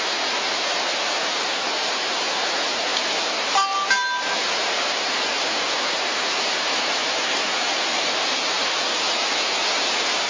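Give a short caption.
Floodwater rushing down a street, a loud steady rush with no change.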